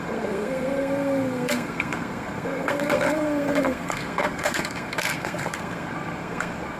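Sharp plastic clicks and taps of a TV remote control as a baby grabs it and presses its buttons, coming in an irregular cluster in the middle. Before and among the first clicks, a baby makes two drawn-out cooing sounds.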